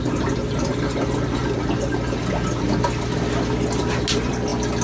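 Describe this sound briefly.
Aquarium bubbler running: air bubbles gurgling and splashing steadily in the tank water over a low, steady hum.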